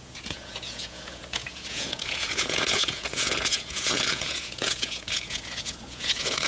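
Foil wrapper of a Pokémon trading-card booster pack crinkling and tearing open after a quiet second or two, then the stiff cards inside being handled and slid through the hands.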